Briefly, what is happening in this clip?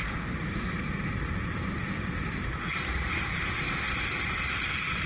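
Wind rushing over the microphone of a GoPro carried in paraglider flight.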